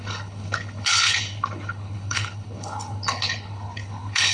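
Wooden toy cake slices and a toy knife knocking and clacking together as a toddler handles them: a handful of sharp, separate clacks, the loudest about a second in and another near the end.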